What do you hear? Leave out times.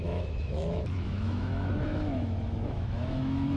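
Off-road vehicle's engine running hard in the dunes, revving up and down.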